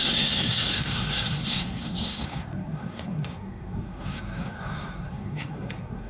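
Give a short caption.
Masking tape being peeled off a taped-down sheet of painting paper, two long strips in turn.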